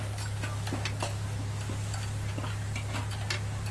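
Steel meat hooks clicking and clinking against the wire rack and rim of a clay jar charcoal oven as the pork strips are handled, over a steady low hum.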